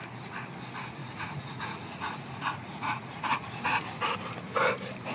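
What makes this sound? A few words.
dog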